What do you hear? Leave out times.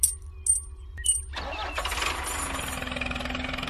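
Engine running with a steady low rumble and scattered light clicks.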